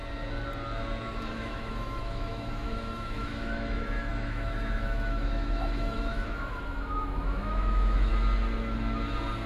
Gare dAngers Saint-Laud, Angers, France - (599) entering Gare dAngers Saint-Laud
Entering Gare d'Angers Saint-Laud.
recorded with Soundman OKM + Sony D100
sound posted by Katarzyna Trzeciak